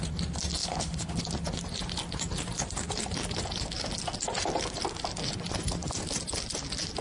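Hedgehog foraging in grass, snuffling and rustling: a fairly faint, rapid, irregular run of small clicks and crackles.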